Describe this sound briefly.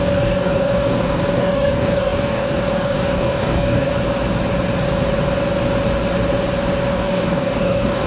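Steady hum of facility ventilation and machinery.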